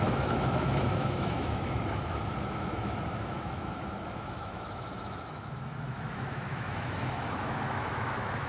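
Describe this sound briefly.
A Duewag GT10NC-DU articulated tram passes at close range.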